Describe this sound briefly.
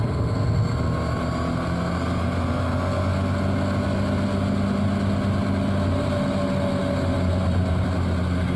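Car engine at speed on a race track, picked up by a camera mounted low on the car body, with tyre and wind noise.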